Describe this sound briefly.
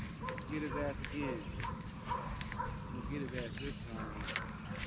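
Insects droning steadily at one high pitch.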